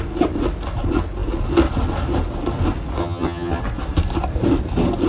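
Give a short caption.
Shaved ice being chewed with many small crisp crunches, mixed with a metal spoon scraping and scooping through a tub of shaved ice.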